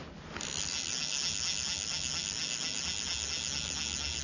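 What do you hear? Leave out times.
Fly reel's click-pawl ratchet buzzing fast and evenly as line runs off or onto the spool.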